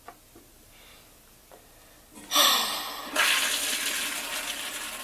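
Toilet flushing: a sudden rush of water starts a little under two and a half seconds in, loudest at first, then keeps running more quietly.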